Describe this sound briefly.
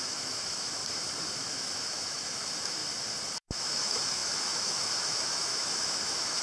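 Steady outdoor night ambience.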